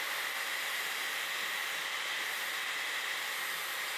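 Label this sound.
bark peeling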